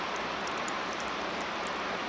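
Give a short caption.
Steady outdoor background noise: an even hiss with many faint, short, high-pitched ticks scattered through it.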